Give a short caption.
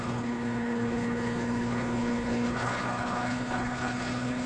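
Peugeot 306 S16 Group A rally car's four-cylinder 16-valve engine heard from inside the cabin, held at high revs under hard acceleration.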